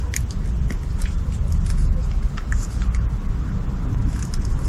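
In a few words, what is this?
wire stripper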